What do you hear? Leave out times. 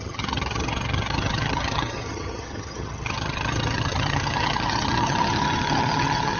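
Tractor diesel engine revving hard in surges.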